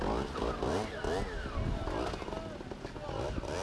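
Gas Gas trials motorcycle engine revved in repeated short blips, pitch rising and falling again and again, as the bike is worked up and over boulders.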